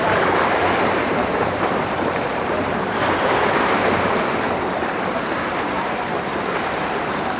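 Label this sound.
boat engine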